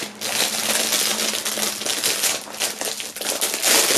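Thin clear plastic bags crinkling and rustling as hands pull items out of them, with a louder rustle near the end.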